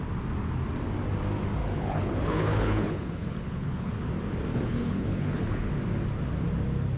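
Steady rumble of busy city road traffic, with a louder rush of noise swelling briefly about two and a half seconds in and a shorter one about four and a half seconds in, as from vehicles passing close by.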